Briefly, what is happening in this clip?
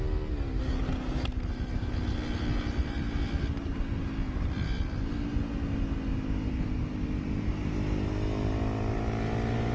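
Yamaha YZF-R3's parallel-twin engine heard from the rider's seat over wind rush.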